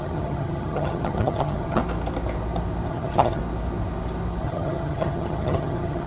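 Kittens scrabbling and moving about on a cardboard play castle: scattered light clicks and scratches over a steady low hum, with one sharper tap about three and a half seconds in.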